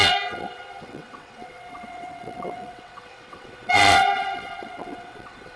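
Two short blasts of the CC 300 diesel-hydraulic locomotive's horn, about four seconds apart. Under them a two-note warning tone keeps alternating steadily.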